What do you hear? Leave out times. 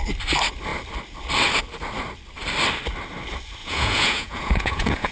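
Shorebreak waves churning around a GoPro at the water's surface.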